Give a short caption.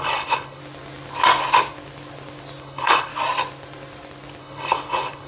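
Kitchen knife slicing pickled cucumbers on a wooden cutting board: sharp knocks of the blade reaching the board, at an uneven pace and often in pairs, with a soft scrape between strokes.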